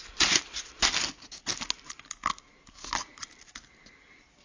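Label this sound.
jar lid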